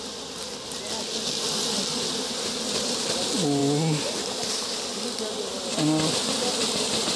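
Honeybee swarm buzzing in a steady hum as the bees are shaken out of a sack onto the frames of a hive box.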